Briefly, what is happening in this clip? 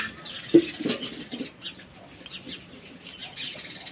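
Birds chirping on and off throughout, with occasional sharp metal clicks and taps as the small screws and contact parts of an electric iron are handled.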